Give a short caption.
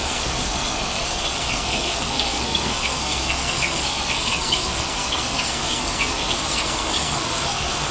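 Steady background hiss with many short, high chirps scattered irregularly through it.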